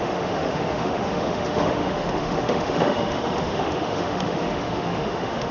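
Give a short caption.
Golf cart rolling along a gravel road: steady tyre noise on the loose stone, with many scattered small clicks and pops of gravel under the wheels.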